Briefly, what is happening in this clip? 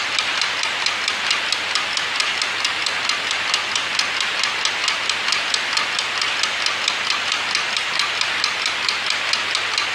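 Mechanical wind-up kitchen timer ticking as it counts down. The ticks are faint, rapid and perfectly even.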